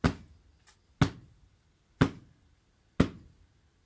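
Hard hand slaps, one about every second, five in a row, each a sharp crack with a low thud and a short echoing tail.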